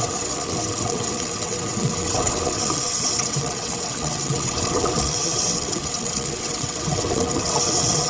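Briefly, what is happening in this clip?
A scuba diver's breathing heard underwater.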